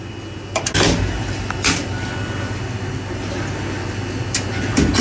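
Scattered metallic clicks and knocks as Phillips screws are taken out of a microwave's sheet-metal cabinet and set down on its top, over a low steady hum.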